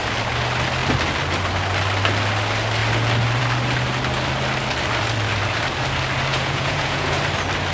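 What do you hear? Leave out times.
Steady rain pattering on the plastic sheeting of a greenhouse roof, heard from underneath inside the greenhouse. A faint low drone sits beneath it for the first two-thirds.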